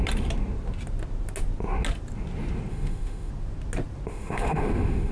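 Small clicks and snaps from an action figure's shield and sword-bit parts being pulled out and handled: about half a dozen sharp, irregularly spaced clicks with light rustling between them.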